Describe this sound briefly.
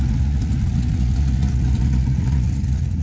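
A Pro Mod Mustang drag car's engine idling loud and steady with a low rumble.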